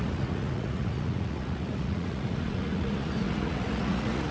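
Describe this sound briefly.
Loud, steady jet airliner noise mixed with rain and wind as a plane comes in to land.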